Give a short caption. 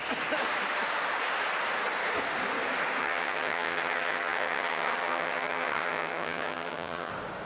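A crowd applauding.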